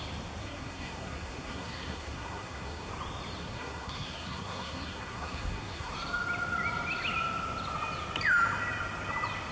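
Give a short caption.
Forest birds calling.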